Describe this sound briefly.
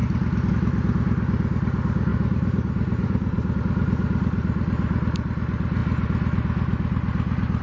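2007 Yamaha Road Star Warrior's 1670 cc air-cooled V-twin idling steadily through a Cobra aftermarket exhaust.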